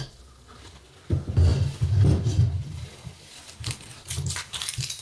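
Scattered soft knocks and rustling handling noises, the loudest a few dull thumps about one and a half seconds in.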